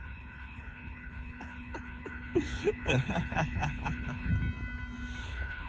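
Railroad grade crossing warning bells ringing steadily while the gates are down and the lights flash, with a steady low tone underneath. From about a second in, a quick run of sharp clicks and short squeaks is the loudest sound.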